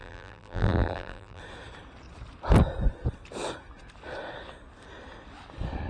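A mountain-bike rider breathing hard in several bursts while riding, with one sharp knock from the bike a little past the middle.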